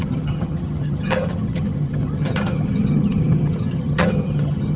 Launch drifting in the water
Cornwall, UK